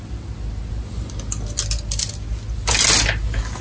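Grey plastic model-kit sprues being handled: a few light plastic clicks and taps, then a brief louder rustle and clatter about three seconds in.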